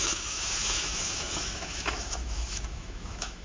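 A paperback book's page being turned close to the microphone: a papery rustle lasting about a second and a half, then a few short handling clicks. Underneath runs a faint, steady recorded ambience of soft wind in tall grass.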